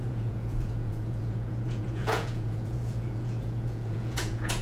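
A door being opened and shut: a sharp click of the latch about two seconds in, then two quick clicks near the end, over a steady low hum.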